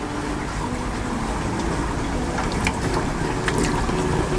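Steady rushing water and bubbling from a large aquarium's water circulation and aeration, with a low hum under it and a few faint clicks about two and a half to three and a half seconds in.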